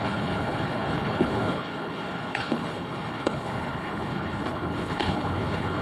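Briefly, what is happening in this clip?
Sharp cracks and pops of a softball being struck by a bat and caught in a leather glove, about a dozen at irregular intervals, over a steady outdoor background hum.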